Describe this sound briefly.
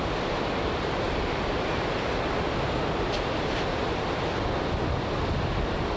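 Ocean surf breaking and washing up a sandy beach: a steady rushing wash of water without clear pauses between waves.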